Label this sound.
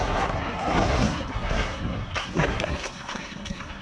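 water splashing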